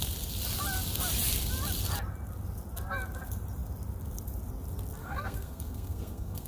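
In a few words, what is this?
goose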